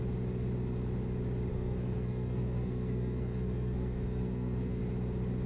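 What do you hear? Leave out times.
Single-engine light aircraft's piston engine and propeller running steadily in cruise flight, a loud constant drone heard inside the cabin.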